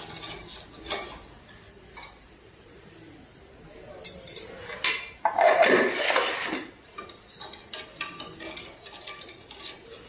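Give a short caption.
A spoon clinking against a drinking glass and steel containers.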